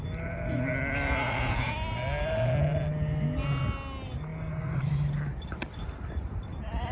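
A flock of sheep bleating, several animals calling over one another, with a short lull about five and a half seconds in before the bleating picks up again near the end.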